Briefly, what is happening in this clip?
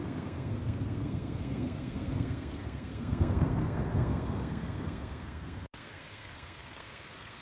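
Heavy rain falling steadily.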